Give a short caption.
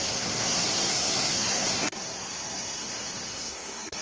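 Waterfall: a steady rush of falling water.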